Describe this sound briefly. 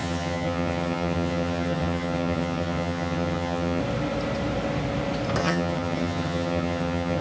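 Steady low hum of workshop background noise.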